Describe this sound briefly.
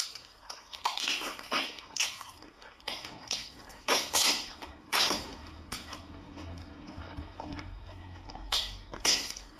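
A person chewing and biting a mouthful of pounded yam fufu with black soup, eaten by hand.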